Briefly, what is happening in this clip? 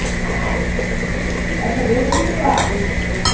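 A spoon clinking and scraping against a glass soup bowl a few times while someone eats. A faint steady hum runs behind it.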